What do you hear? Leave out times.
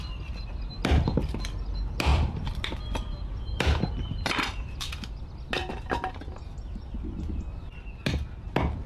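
Machete chopping and splitting wood against a log chopping block: a long series of sharp knocks at uneven spacing, sometimes several in quick succession, with short pauses between.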